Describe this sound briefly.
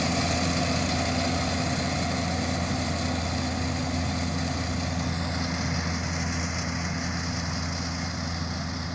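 Kubota KAR90 tracked rice combine harvester running under load as it cuts and threshes rice: a steady engine drone with a high mechanical whine from the threshing works.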